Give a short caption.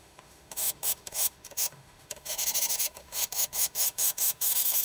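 A sharpening stone on a fixed-angle guided sharpener rubbed back and forth along a knife's edge.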